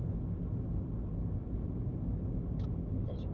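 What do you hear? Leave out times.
Car driving at motorway speed: steady rumble of tyres and engine.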